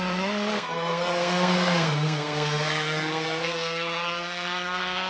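Turbocharged Nissan SR20 four-cylinder in a Mazda RX-7 FD3S drift car, fitted with an external wastegate screamer pipe. It is held at high revs while the rear tyres spin and squeal in a drift. The engine note dips slightly a little past one and a half seconds in, then holds steady and loud.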